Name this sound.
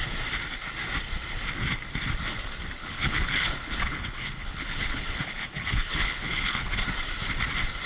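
wind noise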